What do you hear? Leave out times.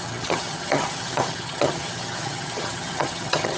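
Ground beef and tomato paste sizzling in a frying pan while being stirred.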